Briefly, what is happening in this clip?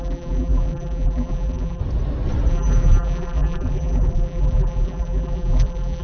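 Steady low rumble of a vehicle on the move, heard from inside its cab, with a constant droning hum over it.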